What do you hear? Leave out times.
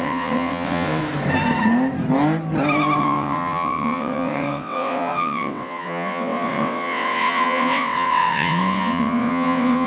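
A car engine revving hard again and again.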